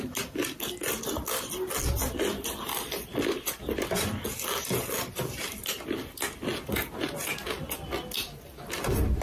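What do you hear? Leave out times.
Close-miked eating by hand: a steady run of short, crisp mouth clicks and chewing, with fingers scraping food together on a ceramic plate.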